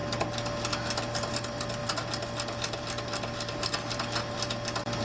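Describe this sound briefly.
Rapid clicking of a ratchet service wrench turning a refrigerant service valve shut on the high side, starting a pump-down. Under it the running air-conditioning condensing unit with its two-stage reciprocating compressor hums steadily.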